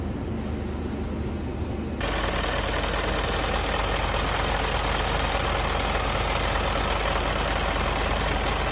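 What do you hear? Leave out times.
Scania truck's diesel engine idling steadily, muffled and dull as heard from inside the cab.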